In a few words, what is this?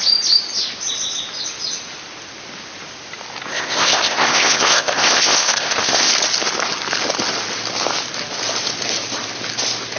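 rifle, footsteps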